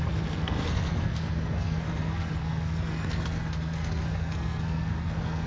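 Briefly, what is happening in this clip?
Car engine and road noise heard from inside the cabin while driving at steady speed: a steady low hum with a few faint ticks.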